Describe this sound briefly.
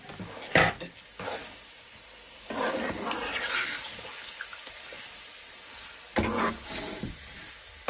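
A spatula stirring and scraping thick chicken curry in a nonstick pan, with clatter and several sharp knocks of the utensil against the pan.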